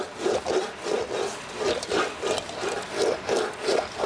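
Sheet metal panel being rolled back and forth through an English wheel, a rhythmic rolling rub about three strokes a second, as the panel is stretched and planished into a dome shape.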